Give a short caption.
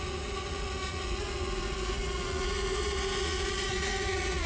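DJI Spark quadcopter's propellers whining at a steady pitch in flight.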